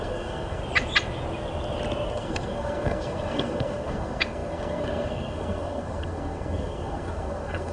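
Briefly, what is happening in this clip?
Wild turkey calling.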